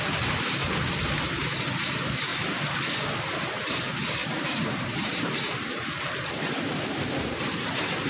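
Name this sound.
spray can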